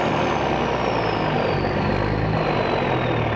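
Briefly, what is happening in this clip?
Straight-piped Caterpillar 3406 diesel of a loaded International dump truck pulling steadily under way.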